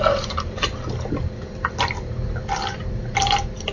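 Gulping and swallowing as a man drinks from a large glass mug: a few short, quiet wet swallows spaced through the sip.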